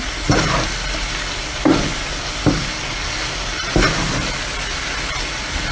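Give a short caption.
Wooden spatula stirring and scraping diced onions, jalapeños, tomatoes and spices around a nonstick frying pan, over a low steady sizzle. About six separate scrapes.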